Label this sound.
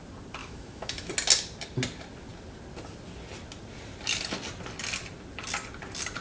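ratchet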